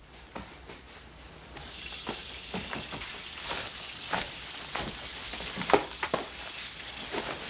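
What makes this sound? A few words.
clothes rustling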